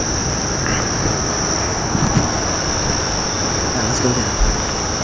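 Crickets chirping in a steady, unbroken high-pitched trill, with a few faint knocks near the middle.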